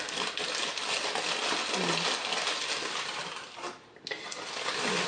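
White paper takeout bag crinkling and rustling as crispy fried bits are shaken out of it into a foam cup, with a brief lull a little past halfway.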